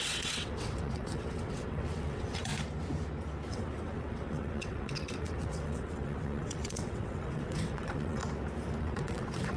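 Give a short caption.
Small puzzle-toy pieces being handled, with scattered clicks and taps.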